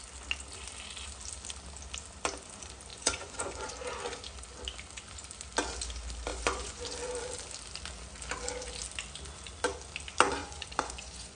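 Gram-flour-battered potato slices sizzling in hot oil in a nonstick kadhai over a low flame. A steel spatula turns them over, scraping the pan and clicking against it several times.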